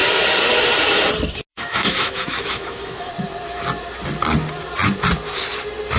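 Tap water running into a pot of raw chicken pieces for about a second and a half. Then a kitchen knife peels the dry skin off an onion on a cutting board, giving a string of irregular scrapes and crackling clicks.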